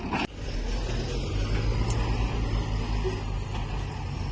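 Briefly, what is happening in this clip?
Diesel engines of a JCB backhoe loader and tipper lorries running steadily.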